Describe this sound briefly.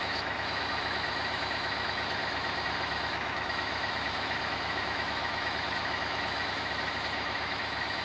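Hydraulic pump of an RC Bobcat E20 mini excavator model running with a steady whirring hum.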